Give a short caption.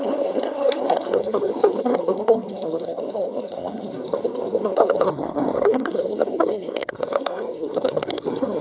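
Underwater sound picked up by the camera at depth.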